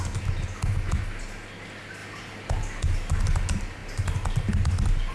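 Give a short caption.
Typing on a computer keyboard: a run of quick key clicks.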